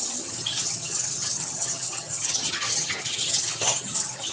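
Rice patties frying in a stainless steel pan: a steady sizzling hiss, with a low steady hum underneath.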